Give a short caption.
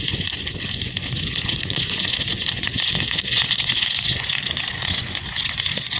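Wood campfire burning up close, with a steady loud hiss and dense crackling of the burning twigs and branches.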